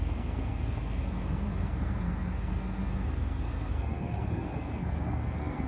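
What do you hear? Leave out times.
Heavy diesel engine of a sand-pumping barge running steadily under load.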